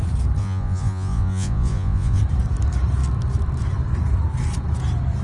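Carbon-steel bushcraft knife blade shaving curls off a wooden stick while making a feather stick: a few short slicing strokes, spaced irregularly, over a steady low rumble.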